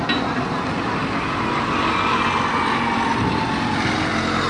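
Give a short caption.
Street traffic: a road vehicle passes by.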